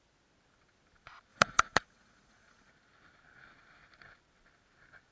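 Three sharp clicks in quick succession about two seconds in. Then a small largemouth bass, hooked right at the dock, splashes and thrashes at the water's surface for about a second and a half.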